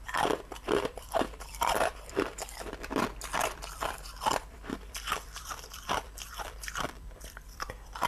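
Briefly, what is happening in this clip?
Hard ice cubes bitten and chewed, a quick, irregular run of sharp crunches with a few short pauses between mouthfuls.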